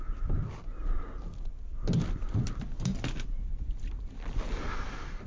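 A handful of irregular knocks and clatters over a low steady rumble, with a short rustling hiss near the end.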